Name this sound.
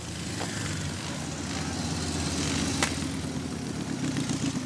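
motorcycle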